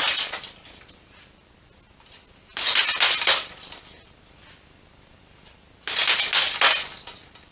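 Boxing gloves striking a hanging heavy bag in quick four-punch combinations (uppercut, uppercut, hook, cross): three flurries of sharp slapping hits, about three seconds apart.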